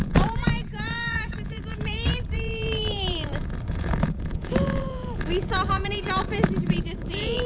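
Excited voices calling out in long, drawn-out, wordless exclamations, over a steady rumble of wind on the microphone.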